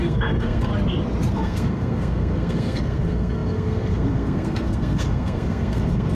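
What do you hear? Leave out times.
Cabin noise of a TEMU2000 Puyuma Express electric multiple unit running at speed: a steady low rumble of wheels and running gear heard inside the passenger car.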